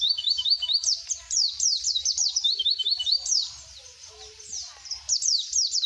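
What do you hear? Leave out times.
White-eye (pleci) singing in the wild.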